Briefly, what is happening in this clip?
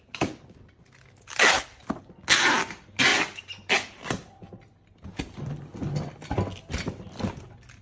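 Clear packing tape being pulled off a handheld tape gun in a long series of short rasping strips and pressed onto a cardboard box.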